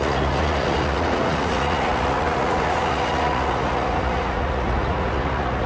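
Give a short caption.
Amtrak Cascades passenger train rolling past with a steady rumble.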